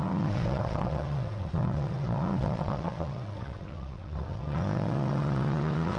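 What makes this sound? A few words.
car engine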